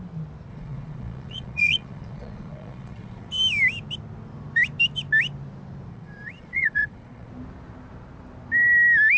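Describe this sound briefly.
Hand whistle: a person blowing through cupped hands, giving a string of short whistled notes, slides and warbling trills in a bird-call style.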